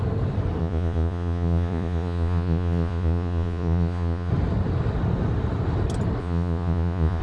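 Steady low rumble of road and wind noise from a car driving along a highway.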